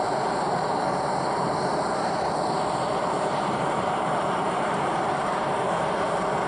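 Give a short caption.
Propane-fired melting furnace burner running, a steady rushing noise without let-up.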